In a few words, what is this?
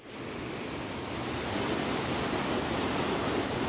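rushing water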